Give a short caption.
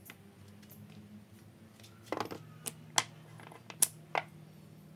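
Short pieces of wooden stick clattering and knocking against a wooden workbench as they are handled and set down.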